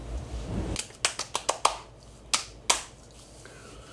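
Towel rubbing over the face, then bare hands slapping a freshly shaved scalp: five quick sharp pats about a second in, then two more.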